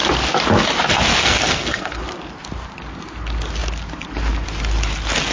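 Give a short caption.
Plastic bin bags and rubbish being rummaged through by hand.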